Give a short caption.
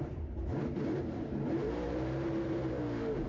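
Supercharged drag-race engine of a Chevy 3100 pickup idling loudly, heard from inside the cab, with a steady pulsing beat.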